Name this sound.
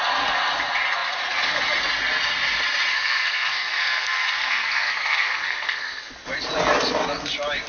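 audience laughter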